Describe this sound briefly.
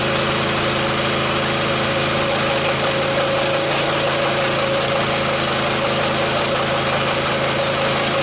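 Champion Dual Fuel 3400-watt inverter generator running steadily, with an even hum and no change in engine speed.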